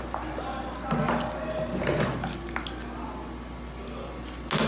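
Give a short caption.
Metal kitchenware clanking against a cooking pot as canned mixed vegetables go in with the chicken and rice.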